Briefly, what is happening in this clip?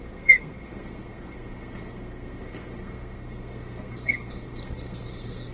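Osprey nest-camera sound: a steady low hum under a faint rushing noise, with a handful of short, high peeps from the osprey chicks.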